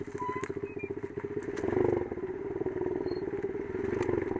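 Small 110 cc dirt bike engine running with a fast, even pulse, picking up revs briefly about two seconds in and again near the end, with light clattering from the bike on the rough trail.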